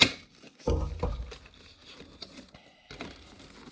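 Cardboard retail box of a GoPro Smart Remote being handled and opened: a sharp tap about a quarter second in, a heavier knock about a second in, then scattered clicks and rustling of the packaging.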